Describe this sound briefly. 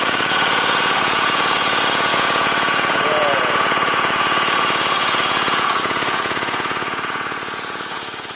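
Small diesel water-pump engine starting up.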